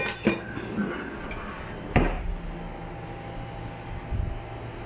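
Kitchen clatter from jars and utensils being handled: a few clinks at the start and one sharp knock about two seconds in, over a steady low hum.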